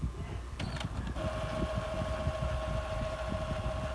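Epson L6170 ink tank printer running its power (head) cleaning cycle. A click about half a second in, then a steady motor whine that starts about a second in.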